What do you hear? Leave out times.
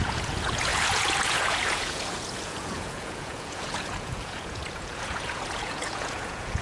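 Small waves lapping and washing up a sandy shore.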